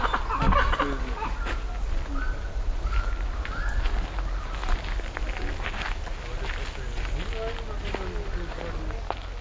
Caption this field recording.
inside the safari park area - a scream of an lemure then some footsteps on the stoney walkway, international sound scapes - topographic field recordings and social ambiences